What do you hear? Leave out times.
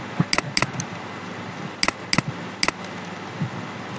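Computer mouse clicks and keyboard keystrokes while editing a database table: about nine sharp, separate clicks at irregular intervals, some in quick pairs.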